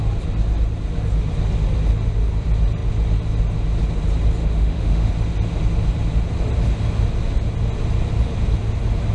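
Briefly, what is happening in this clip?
Steady low rumble of a ferry under way, running evenly without a break.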